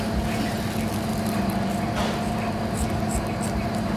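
A steady low hum, with a couple of faint snips about two and three seconds in from scissors trimming excess wet plaster-of-Paris bandage.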